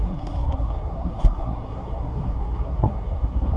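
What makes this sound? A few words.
wire winder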